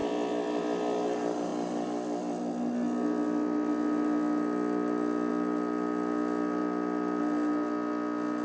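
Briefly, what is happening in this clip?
Espresso machine pump running while a shot is pulled through a bottomless portafilter.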